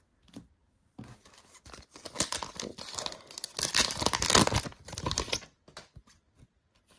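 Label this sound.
card pack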